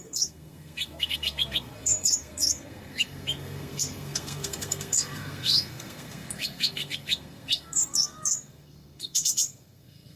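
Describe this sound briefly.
Kolibri ninja (Van Hasselt's sunbird) calling: a busy run of sharp, high chirps and quick twittering notes, coming in rapid clusters with short gaps.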